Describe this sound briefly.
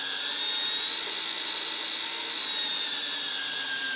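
VEVOR MD40 magnetic drill's 1100 W motor running with a steady high whine as a 27 mm annular cutter cuts through steel plate with little effort.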